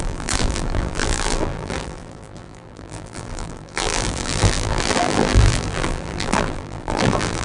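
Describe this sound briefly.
Hands handling and opening a trading-card box, with irregular crinkling, rustling and clicking of the wrap and cardboard.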